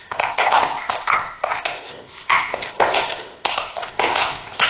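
Spoon stirring a dry powder mix in a small plastic bowl: a quick, uneven series of scrapes and taps against the bowl, about three a second.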